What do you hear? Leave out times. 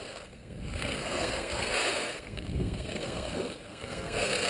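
Skis scraping and carving on packed snow, with wind rushing over the microphone, swelling and fading with each turn.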